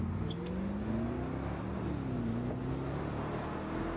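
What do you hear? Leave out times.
Mercedes-Benz SLR McLaren's supercharged V8 accelerating hard, its pitch climbing in repeated runs as it goes up through the gears.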